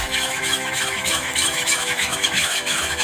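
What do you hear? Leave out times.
Wire hand whisk beating wheat flour into melted jaggery syrup in a bowl, a quick, even run of scraping strokes as the sweet batter for gulgule is mixed.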